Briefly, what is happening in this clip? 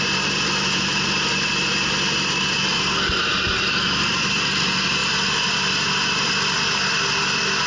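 Subaru B9 Tribeca's 3.0-litre flat-six idling steadily, heard close up in the engine bay, with a steady high-pitched hiss and whine over the engine note; the owner suspects a vacuum leak.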